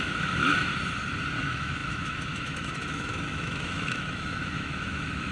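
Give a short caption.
Motocross dirt bike engines running at low revs, a steady drone with a few brief clicks.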